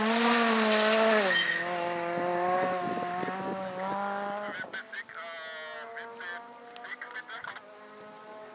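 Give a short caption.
Citroën C2 rally car driven hard on a loose dirt stage.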